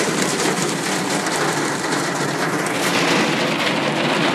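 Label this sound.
hail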